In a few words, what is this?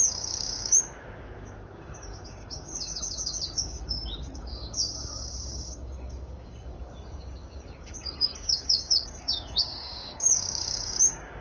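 songbird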